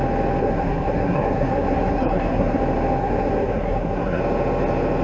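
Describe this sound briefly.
Kubota KX91-3 mini excavator's diesel engine running steadily at idle, warming up after a hydraulic oil change.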